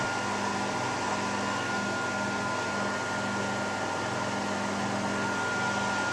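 Hand-held hair dryer running steadily, blowing through a kitchen colander used as a diffuser: an even rush of air with a thin steady whine over it.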